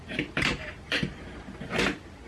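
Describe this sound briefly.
The steel trigger group of a Remington 11-87 shotgun clicking and clattering against the receiver as it is worked back into place by hand: a string of sharp metallic clicks and light knocks at irregular intervals.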